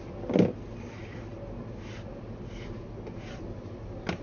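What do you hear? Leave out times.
Handling noises from sushi preparation at a counter.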